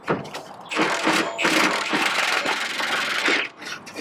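Milwaukee cordless power tool running in one continuous burst of about two and a half seconds, loosening the last 14 mm bolt of the front bumper support bar, with a few short clicks before it.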